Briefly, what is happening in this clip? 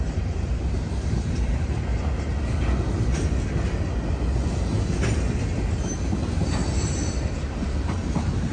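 Covered hopper cars of a freight grain train rolling past close by: a steady, loud rumble of steel wheels on the rails, with a few brief high squeaks now and then.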